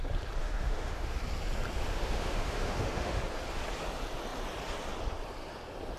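Small surf waves breaking and washing up a sand beach, with wind buffeting the microphone. The wash swells about two seconds in and eases off again near the end.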